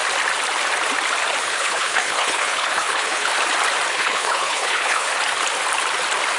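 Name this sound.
rooster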